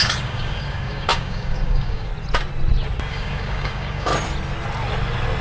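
Claas Axion 960 tractor's six-cylinder diesel running steadily under ploughing load, a low rumble, with four sharp knocks, a double one just after the start and then single ones spaced a second or more apart.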